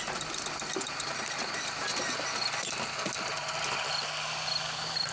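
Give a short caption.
Motorized hang-glider trike rolling out on grass after landing.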